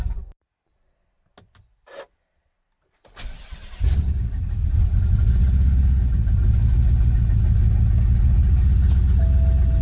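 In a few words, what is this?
car engine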